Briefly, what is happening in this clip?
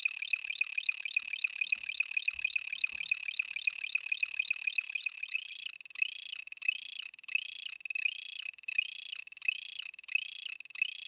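Piezo buzzer driven by a 4046 VCO chopped by a NAND-gate clock, sounding a high chopped tone.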